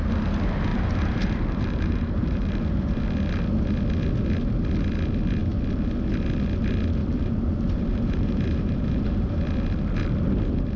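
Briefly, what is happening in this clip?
Steady wind rushing over the microphone of a camera on a moving bicycle, with road noise underneath.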